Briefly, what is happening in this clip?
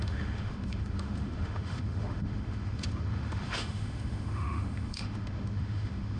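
Steady low rumble of water moving around a kayak hull on a river, with a few faint clicks and taps scattered through it.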